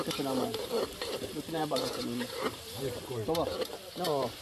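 A spoon stirring boiled dumplings and yam in an aluminium pot, scraping against the pot in repeated short, wavering squeaks, with sharp clicks as it knocks the metal. A steady hiss runs underneath.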